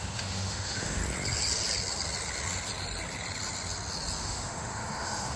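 Brushless-converted Feiyue FY01 RC buggy running across grass: a faint, steady whir of its electric motor and tyres under outdoor background noise.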